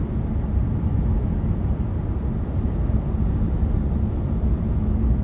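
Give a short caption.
Steady low road rumble of a car cruising at highway speed, heard from inside the cabin: tyre and engine noise with no change in pitch or level.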